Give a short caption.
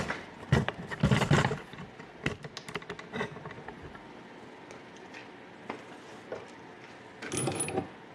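Small metal hardware clicking and clinking as grease (zerk) fittings are handled and started into a steel upper control arm.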